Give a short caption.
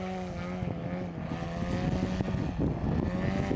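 The twin-cylinder DLE-111 gasoline engine of an Aeroworks Extra 300 radio-control aerobatic plane, with Zimmerman canister mufflers and a 27x10 Mejzlik propeller. Its note swings up and down again and again.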